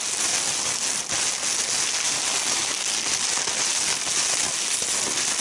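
Clear plastic packaging bag crinkling and rustling continuously as it is handled and opened.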